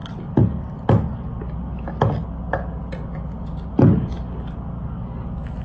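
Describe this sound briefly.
Close-up chewing of a mouthful of fried chicken burger, with small clicks of food and wrapper.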